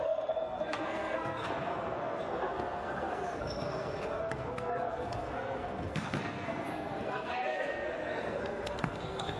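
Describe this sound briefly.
Indoor futsal game in an echoing sports hall: players shouting and calling, the ball thudding off feet and floor, and short squeaks of shoes on the wooden court.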